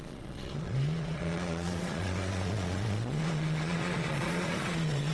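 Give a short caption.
A pack of racing quad bikes' engines revving and accelerating hard, several engine notes rising and falling over one another.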